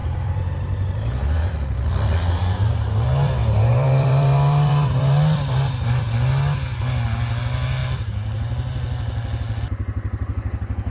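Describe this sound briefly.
Quad-bike (ATV) engine running loudly with a steady rapid firing pulse.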